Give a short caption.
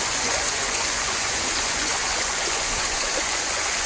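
Shallow creek water running steadily over stones.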